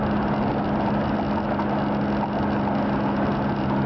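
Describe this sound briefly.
A 1992 Chevrolet S-10 pickup's 2.8-litre V6 engine pulling steadily at road speed, heard from inside the cab along with road noise. Its note rises and falls a little with the throttle.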